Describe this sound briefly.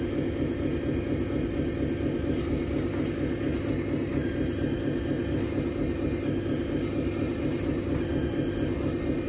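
Electric hydraulic pump of a scale RC crane hooklift truck running steadily while the truck's loader crane is worked.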